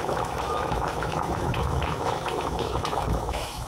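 Thick masoor dal with ridge gourd simmering in an open metal kadai: a soft bubbling with many small irregular pops as the bubbles burst.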